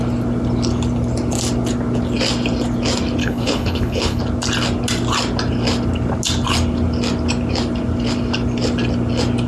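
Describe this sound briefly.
Close-up crunching and chewing of a mouthful of raw mixed salad: lettuce, cucumber, sweet pepper and carrot.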